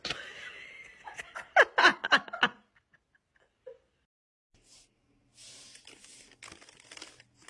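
A burst of laughter, a quick run of 'ha-ha' pulses in the first three seconds. From about halfway on there is a soft hissy rustle with scattered light clicks.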